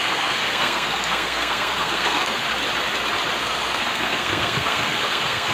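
Heavy rain pouring steadily: a dense, even hiss. A few low thumps come near the end.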